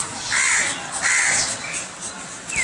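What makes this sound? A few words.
birds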